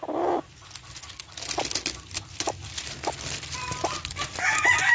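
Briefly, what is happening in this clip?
Chickens clucking in short scattered sounds.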